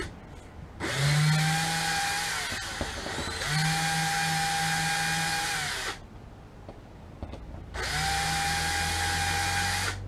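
Cordless drill running in three bursts of about two seconds each, spinning up and winding down each time, as it drives a screw into a fibreglass boat deck to fasten a heading-sensor mount. A short click sounds just before the first burst.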